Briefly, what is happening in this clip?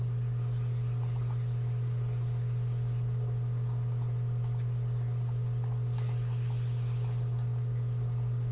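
A steady low electrical hum.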